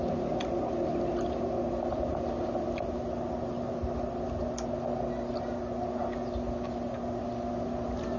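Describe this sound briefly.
Eating at a table with wooden chopsticks: quiet chewing and scattered light clicks of the chopsticks against the plate.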